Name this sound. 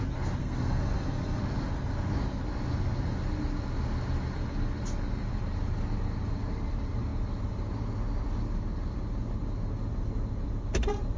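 truck engine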